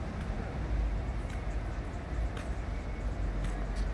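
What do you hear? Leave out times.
Busy city street ambience.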